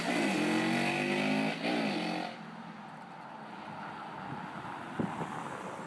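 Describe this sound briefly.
1970 Honda CB350's parallel-twin engine accelerating away, its pitch rising in several sweeps with a break between each as it goes up through the gears.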